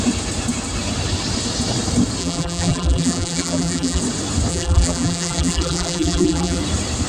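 Groundnut thresher running as green groundnut plants are fed into its drum, stripping the pods. It makes a loud, steady mechanical din with a strong hiss over it.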